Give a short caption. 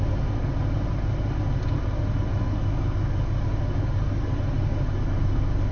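Car engine idling steadily, heard from inside the cabin as a low, even hum. The alternator is charging the battery.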